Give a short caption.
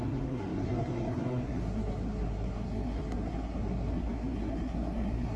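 City bus diesel engine heard from the rear seats right beside it, pulling away and running under load, with a faint high whine above the engine note.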